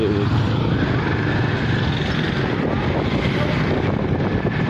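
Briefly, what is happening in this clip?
Wind rushing over the microphone of a phone on a moving motorcycle, with the motorcycle's engine running underneath as a steady, loud noise.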